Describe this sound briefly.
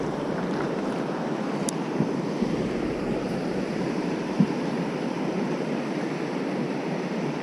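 Steady rush of river water pouring over a low-head dam and churning in the current below it.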